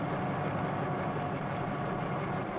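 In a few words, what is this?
helicopter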